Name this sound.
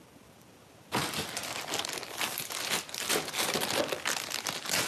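bag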